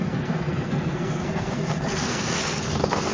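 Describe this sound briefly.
A Toyota car's engine, heard from inside the cabin as the driver works the ignition in extreme cold: a steady, rough low sound.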